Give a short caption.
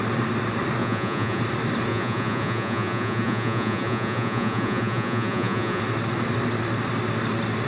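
Homemade RepRap-style 3D printer running a print: a steady whirring hum from its fans and stepper motors.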